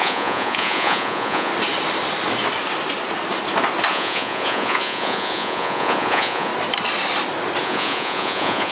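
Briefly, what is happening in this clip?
Automatic welding-wire spool packaging line running: a steady mechanical rattle of conveyors and drives with frequent, irregular clicks and clacks as the spools move along the rollers and guides.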